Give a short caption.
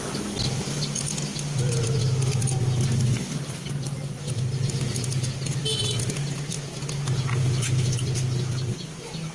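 Metal clicks and clinks of a wrench and loose carburetor parts being handled while a Kia Pride's carburetor is taken apart, over a low hum that cuts in and out.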